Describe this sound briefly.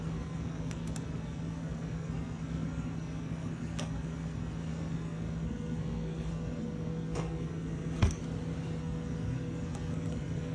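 Steady hum of an electric fan or blower motor, with a constant low tone and a fainter higher one.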